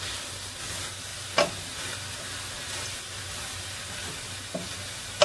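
Vegetables and meat sizzling steadily in a stainless steel pan on medium heat while a wooden spatula stirs them, with sharp knocks of the spatula against the pan about a second in and again near the end.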